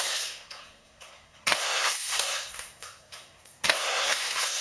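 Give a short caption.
Double Eagle M56c spring-powered airsoft pump shotgun being loaded.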